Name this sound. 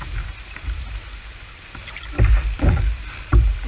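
kayak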